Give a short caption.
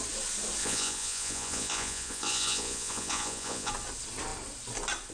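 Tomato and onion paste frying in hot oil in a metal pot, sizzling steadily while a steel ladle stirs it, scraping and knocking against the pot at irregular moments.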